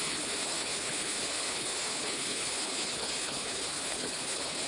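SUV idling close by: a steady, even rushing noise with no rhythm or change.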